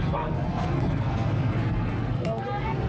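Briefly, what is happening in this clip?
Steady low rumble of a motor vehicle's engine running, with snatches of people talking.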